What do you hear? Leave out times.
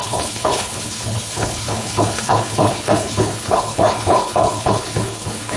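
Chopped onions sizzling as they fry in oil in a kadai, while a plastic spatula stirs and scrapes through them in quick repeated strokes.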